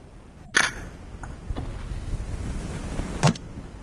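Two sharp clicks against near quiet, a light one about a second in and a louder, heavier one near the end: handling noise from the scoped rifle as the shooter settles in to aim.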